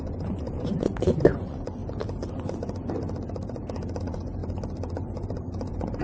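A newborn baby making a few small coos and grunts, the loudest about a second in, over a low steady hum and faint clicks.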